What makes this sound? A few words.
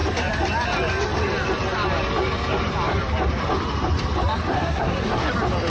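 steam locomotive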